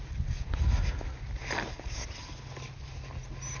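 Soft handling noise of black plastic drip-irrigation tubing being bent back on itself and worked into a figure-eight end cap: faint rubs and a few light clicks, with a low rumble about a second in and a faint steady low hum underneath.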